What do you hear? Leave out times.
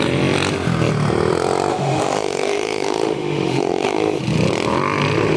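Several ATV (quad bike) engines racing, their pitch rising and falling again and again as riders accelerate and back off. Short sharp knocks sound here and there.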